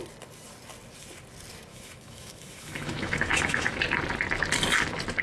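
Kimchi katsunabe broth simmering in a shallow pan: faint bubbling at first, then louder popping and crackling from about two and a half seconds in, cutting off suddenly near the end.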